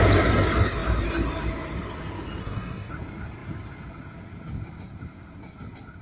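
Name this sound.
locomotive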